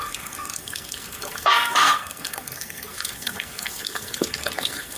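Water poured from a steel plate into a black pan, loudest about two seconds in. This is followed by hands splashing and rubbing in the water, with scattered drips and small splashes.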